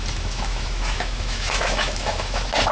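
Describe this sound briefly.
Pages of a picture book being turned and the book handled: a few soft paper rustles and taps.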